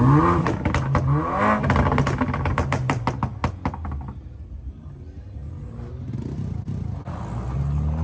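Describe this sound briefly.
A car engine revved in short blips.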